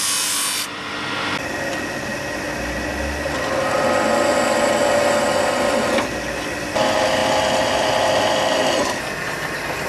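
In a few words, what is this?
hammer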